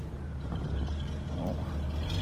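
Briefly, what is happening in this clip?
1983 Buick Electra's engine working under load, its sound rising and falling in several surges, as the car torques its way through deep snow.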